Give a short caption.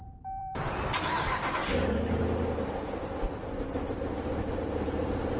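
A thump.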